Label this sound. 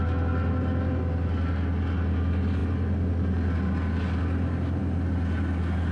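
forklift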